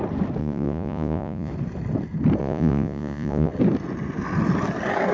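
Skateboard wheels rolling over pavement in a steady rumble, with wind buffeting the microphone; a rougher, higher sound joins in near the end.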